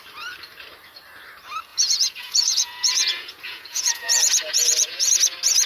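Common myna nestlings begging. Faint chirps at first, then from about two seconds in a loud run of rapid, repeated high chirps, about three a second.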